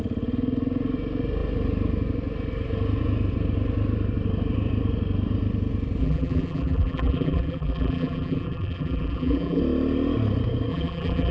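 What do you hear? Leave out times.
Dirt bike engine running under way on a rocky trail, recorded on the bike itself.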